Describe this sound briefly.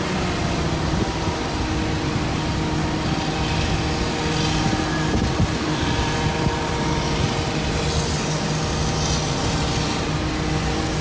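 Steady car noise heard from inside the cabin while driving: a low rumble with held tones, and a few short knocks.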